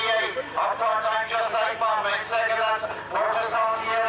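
A man's voice calling a harness race, speaking quickly and without pause.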